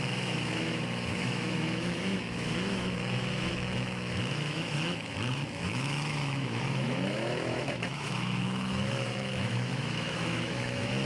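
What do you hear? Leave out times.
Engines of compact demolition-derby cars, loud, revving up and down in quick rising and falling sweeps again and again.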